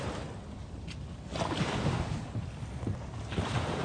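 Footsteps in beach sand and the wheels of a kayak cart rolling past over the sand, in several soft swells over a steady low rumble, with a short click about a second in.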